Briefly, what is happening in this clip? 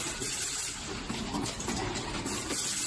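Automatic terminal crimping and housing-insertion machine running: a steady, hissing mechanical noise with rapid clicks of its moving parts.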